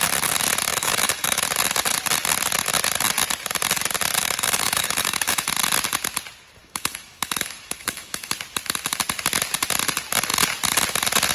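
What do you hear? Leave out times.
Ground fountain firework spraying sparks, with a dense, continuous crackle.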